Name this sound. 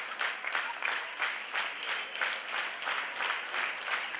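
audience applause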